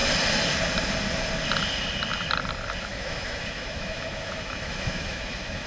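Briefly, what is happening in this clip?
Steady rush of wind from the airflow over a paraglider pilot's camera in flight, with a few faint clicks.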